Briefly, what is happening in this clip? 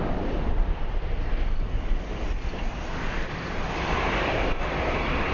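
Twin-engine widebody jet freighter at takeoff thrust, running down the runway and lifting off.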